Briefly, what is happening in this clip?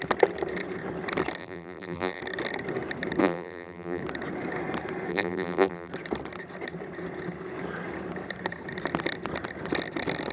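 Mountain bike ridden along a snow-dusted, leaf-covered dirt trail.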